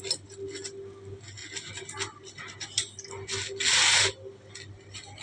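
A table knife cutting through a freshly cooked paratha and scraping against the plate beneath it, in short, faint scratchy strokes, with one longer, louder scrape about four seconds in.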